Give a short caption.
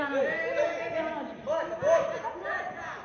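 Voices talking and calling out, several people at once with no clear words.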